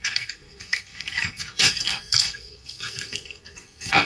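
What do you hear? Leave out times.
Hard plastic housing parts of a small nail dryer being handled and pulled apart: an irregular string of clicks, knocks and light clatter.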